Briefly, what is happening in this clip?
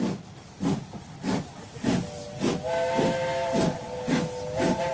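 Steam locomotive exhaust chuffing as it gets under way.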